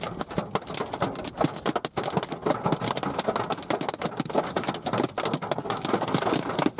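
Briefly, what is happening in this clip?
Hailstones hitting a vehicle's roof and windshield, heard from inside the cab as a dense, unbroken clatter of impacts.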